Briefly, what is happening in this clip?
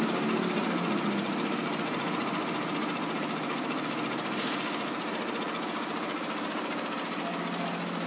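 Street traffic.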